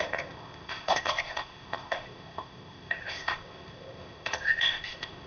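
Steel spoon scraping and tapping inside a steel mixer-grinder jar and against a steel bowl, scooping out thick ground chutney: scattered light clinks and short scrapes, the loudest a clink about five seconds in.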